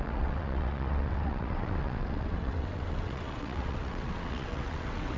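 City street traffic noise: a steady, dense rumble of passing cars and buses.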